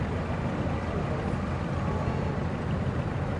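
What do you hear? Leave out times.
Engine of a decorated light-duty truck running at low speed as it creeps forward, a steady rumble.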